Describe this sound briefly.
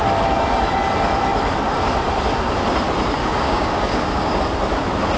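Vande Bharat Express electric trainset running through at speed on the adjacent track.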